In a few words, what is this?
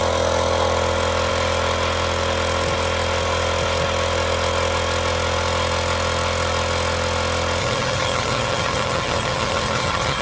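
core drill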